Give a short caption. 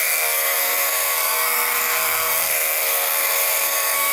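A few faint handling clicks.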